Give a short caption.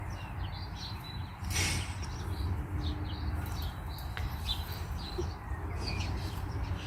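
Small birds chirping faintly and repeatedly over a steady low rumble.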